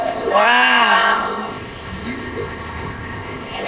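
A person's high-pitched, drawn-out squeal with a wavering pitch, lasting about a second, followed by a softer short rising and falling vocal sound.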